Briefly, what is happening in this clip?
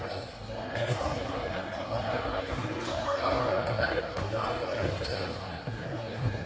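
A basketball bouncing on a hardwood gym floor, mixed with players' voices, all echoing in a large gymnasium.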